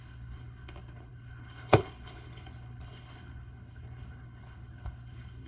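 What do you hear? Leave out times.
Small plastic toy-playset pieces being handled during assembly.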